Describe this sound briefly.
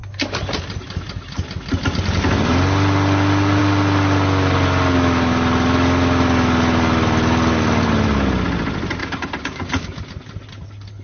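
Lawn mower's small gas engine, primed with a few drops of gas poured into the carburetor.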